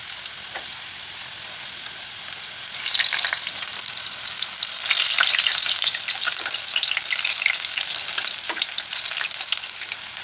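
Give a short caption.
Sigara böreği (rolled yufka pastries) shallow-frying in hot oil in an aluminium pan, a steady sizzle with scattered light clicks of wooden tongs against the pan.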